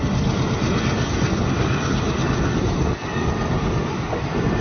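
Passenger train running past at close range over a road level crossing: a steady, loud rumble of coaches on the rails, with a brief drop in level about three seconds in.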